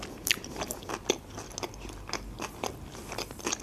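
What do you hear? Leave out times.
Close-miked chewing of a mouthful of homemade roll: many small irregular wet mouth clicks and bites, with no words.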